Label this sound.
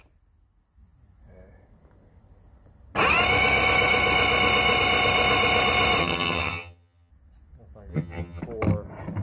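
outboard starter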